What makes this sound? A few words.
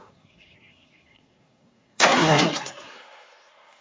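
rifle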